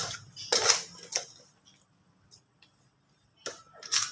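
Plastic rice paddle scraping and mashing a thick grated taro and coconut mixture in a rice-cooker pot: several short scrapes in the first second and a half, a pause, then two more strokes near the end.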